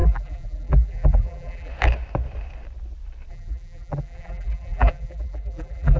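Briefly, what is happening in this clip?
Muffled underwater sound through a GoPro's waterproof housing.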